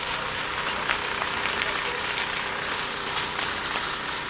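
Dry grass and brush burning: irregular crackling and sharp pops over a steady hiss.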